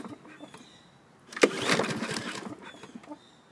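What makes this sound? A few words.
lawn mower engine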